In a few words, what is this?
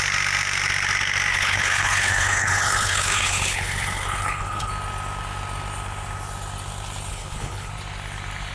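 tractor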